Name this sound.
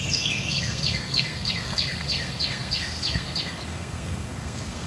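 bird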